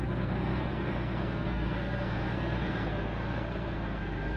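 Airbus Helicopters EC135 P2+ flying past, its twin Pratt & Whitney Canada PW206B turboshaft engines and rotors making a steady, loud beat and rush.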